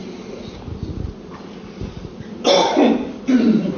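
A person coughing twice in quick succession in a small room, near the end, two short loud coughs about a second apart over faint room noise.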